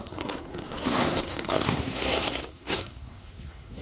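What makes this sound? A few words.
rustling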